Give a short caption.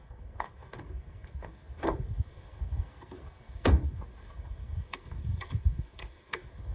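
Irregular light clicks and taps of hands and a small tool working at the plastic cab roof light of a pickup truck.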